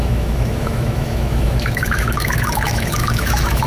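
New salt water pumped through a hose into a reef aquarium, a quiet steady flow with faint trickling that picks up about halfway through. It is the refill after a water change, the flow throttled at a ball valve on the hose end until the pump chamber reaches its level.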